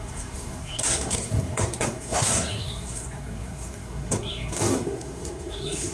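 Metal parts of an old electric drill knocking and clinking as the armature is pulled out of the motor housing and the parts are handled, a string of irregular knocks with the loudest a little under two and a half seconds in.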